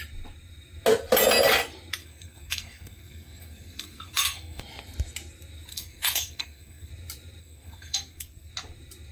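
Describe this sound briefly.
Metal teaspoon clinking and scraping against a glass jar and a glass mixing bowl as jerk seasoning paste is spooned out: irregular light clinks.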